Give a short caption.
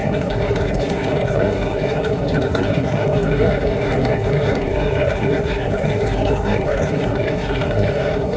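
Aquarium filter pump humming steadily while water trickles and splashes back into the tank.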